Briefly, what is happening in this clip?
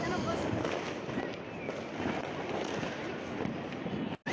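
Fireworks going off.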